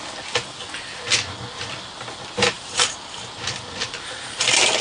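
Sewer inspection camera and its push cable being pulled back out of a drain pipe: a series of separate sharp clicks and knocks, with one louder, longer clatter near the end.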